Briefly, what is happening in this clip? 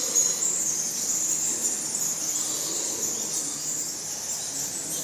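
Insects chirring steadily at a high pitch.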